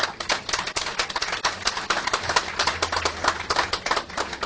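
Crowd applauding: a dense patter of many hands clapping that starts suddenly and dies away near the end.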